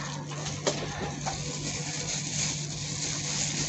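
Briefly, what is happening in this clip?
Steady rain falling, an even hiss, with a few light clicks.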